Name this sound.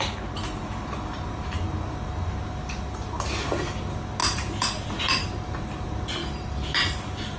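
spoon and bowl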